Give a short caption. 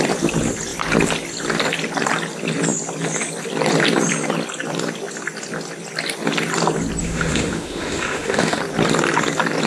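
Water trickling and splashing at a bird pond, in irregular bursts, with a few faint high bird chips.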